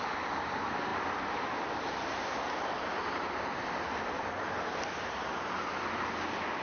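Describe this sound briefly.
Road traffic on a highway, with cars and vans passing one after another in a series of swells over a loud, steady road noise.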